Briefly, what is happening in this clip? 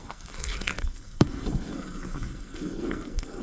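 Liquid trickling and splashing.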